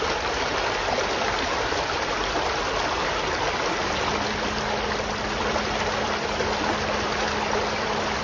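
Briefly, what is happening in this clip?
Water rushing steadily over rocks in a stream below waterfalls, running high after heavy flooding.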